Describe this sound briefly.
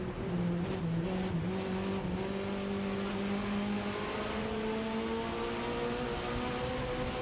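A Pony-class dirt-track race car's engine, heard from inside the car, running hard for lap after lap.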